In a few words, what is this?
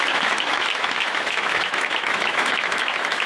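applause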